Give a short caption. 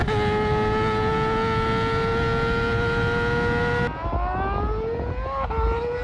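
Kawasaki Ninja H2's inline-four engine on a drag run: revving hard off the line and rising in pitch through the gears as it pulls away and fades.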